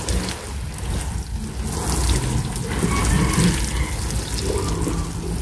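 Water sprinkling from a watering can's rose onto potted plants and soil, a steady hiss of falling drops.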